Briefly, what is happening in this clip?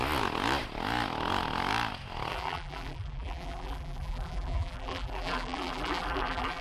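Enduro dirt bike engines revving hard, pitch rising and falling as the bikes accelerate on an off-road track.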